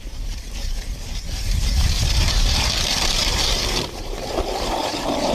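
Hand ice auger cranked round, its blades cutting into river ice, a continuous grinding over a steady low rumble; the noise shifts from a high hiss to a lower grind about four seconds in.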